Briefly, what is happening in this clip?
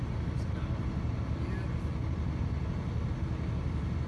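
Steady drone of a semi truck's diesel engine and tyre and road noise heard inside the cab while cruising on the highway, a constant low hum with no changes.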